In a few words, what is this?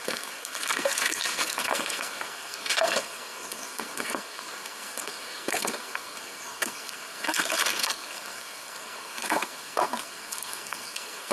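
wood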